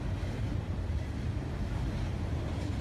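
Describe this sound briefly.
Cars of a BNSF intermodal freight train, carrying double-stacked containers and trailers, rolling past on the near track: a steady loud rumble and clatter of steel wheels on the rails that keeps on without let-up.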